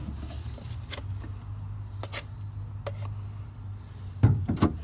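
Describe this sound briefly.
Handling noises from epoxy work in a fibreglass boat hull: scattered knocks and light rubbing as a plastic mixing cup is handled and set down and a stir stick spreads thickened epoxy.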